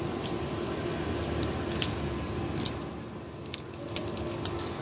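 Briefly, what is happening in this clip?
Kittens chewing shrimp shells: irregular sharp crunches, about eight in all, over a steady background hum.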